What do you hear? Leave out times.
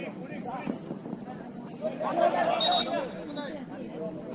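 Players' distant shouts and chatter across an outdoor football pitch.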